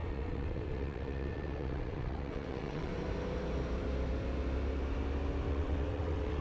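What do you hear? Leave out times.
Yamaha MT-07's parallel-twin engine running at a steady cruise, its pitch rising and falling gently several times with the throttle, under wind noise from riding at speed.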